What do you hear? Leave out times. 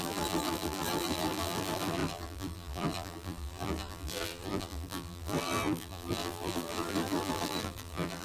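Computerized embroidery machine stitching a small filled dot.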